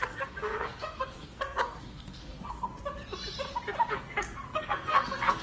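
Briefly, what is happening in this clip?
Chickens clucking in many short, quick notes as they gather to peck at crumbled roti.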